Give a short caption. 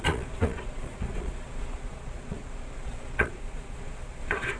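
A kitchen knife slitting a yardlong bean lengthwise on a plastic cutting board: scattered light taps and short scrapes of the blade against the board. It opens with a single sharp click.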